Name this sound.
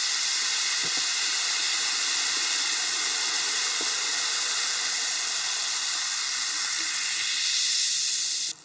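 fizzy drink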